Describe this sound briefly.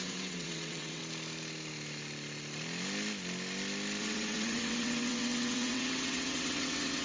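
Paper four-cylinder radial air engine running on compressed air from an air compressor.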